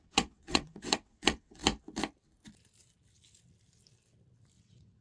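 Kitchen knife slicing an onion on a wooden cutting board: about seven sharp knocks of the blade on the board, a little under three a second, stopping after two seconds or so. Then only faint soft sounds as the onion slices are scattered into a cast-iron frying pan.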